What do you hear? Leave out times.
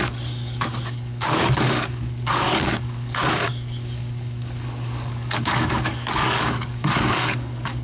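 Brother hand-crank drum carder turning, its fine-toothed metal carding cloth raking through Targhee wool blended with Angelina sparkle: dry, scratchy rasping strokes in uneven bursts, some single and some in quick runs, over a steady low hum.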